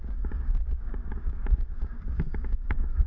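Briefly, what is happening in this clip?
Mountain bike riding fast over rough dirt singletrack: a constant low rumble of wind and vibration on the on-board camera, with frequent irregular clicks, knocks and rattles from the bike over bumps.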